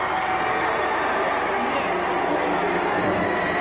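Large gymnasium crowd cheering and clapping steadily for a player's starting-lineup introduction, a dense wash of many voices and hands.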